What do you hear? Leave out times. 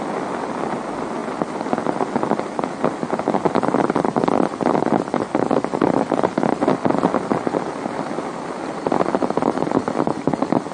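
Steady rain hiss.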